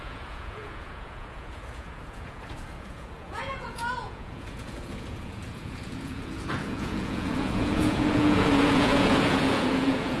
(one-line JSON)
{"title": "hochdahl, bahnhof, gleis", "date": "2008-04-19 10:44:00", "description": "mittags, ein - und abfahrt einer s-bahn, kommunikationen auf dem bahngleis\nproject: :resonanzen - neanderland soundmap nrw: social ambiences/ listen to the people - in & outdoor nearfield recordings", "latitude": "51.22", "longitude": "6.94", "altitude": "137", "timezone": "Europe/Berlin"}